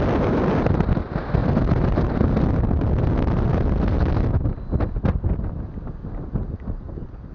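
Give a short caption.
Airflow buffeting the camera microphone in flight under a tandem paraglider.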